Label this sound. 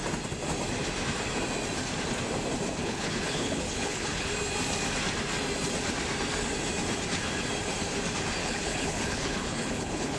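freight train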